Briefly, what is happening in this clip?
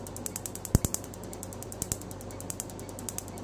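MedLite C6 Q-switched Nd:YAG laser firing on tattooed skin: a rapid, uneven train of sharp snapping clicks as each pulse shatters the ink.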